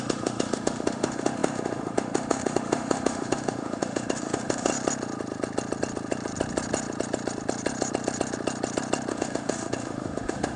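Vintage early-1980s Husqvarna L65 chainsaw's single-cylinder two-stroke engine idling steadily, with an even, rapid pulsing beat.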